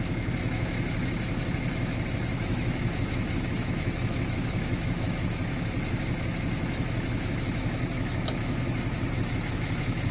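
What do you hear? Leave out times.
Massey Ferguson tractor engine idling steadily.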